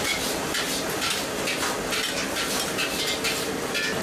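Busy kitchen clatter: frequent sharp metal clinks and taps of utensils over a steady rushing noise.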